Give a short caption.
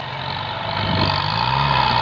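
A Kubota tractor's diesel engine works under load as its front blade pushes through brush and small trees, the engine pitch rising and falling. A whine runs over the engine, with occasional short knocks and cracks.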